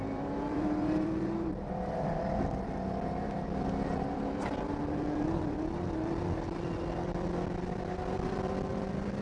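2004 Ford Mustang SVT Cobra's V8 engine pulling hard under load, heard from inside the cabin: the pitch climbs, drops at an upshift about one and a half seconds in, then climbs slowly again.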